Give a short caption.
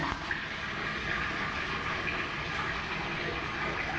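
Toilet flushing.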